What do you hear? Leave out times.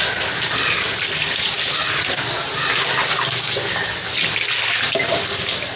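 Water scooped from a bucket with a small plastic mug and poured over a cat being bathed, splashing and trickling onto the ground.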